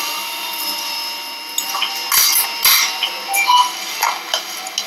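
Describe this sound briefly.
Metal surgical instruments clinking and knocking.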